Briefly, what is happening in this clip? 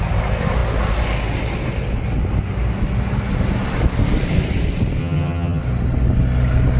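Diesel engines of large farm tractors running as a procession drives past one after another, with tyre noise on the road and engine pitch rising and falling as each passes. The footage runs at double speed, so the engines sound faster and higher than in life.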